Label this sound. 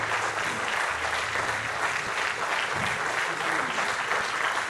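applause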